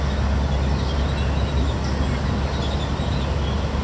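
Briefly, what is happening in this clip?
A steady low rumble with faint high chirps scattered over it, from common kestrel chicks calling as the female feeds them.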